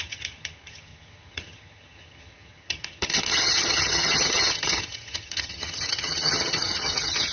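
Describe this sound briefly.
A red wax candle, burned down into a pool of its own melted wax, crackling and sizzling at the wick.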